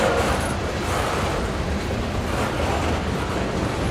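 Loaded coal hopper cars of a freight train rolling past: the steady noise of steel wheels running on the rails.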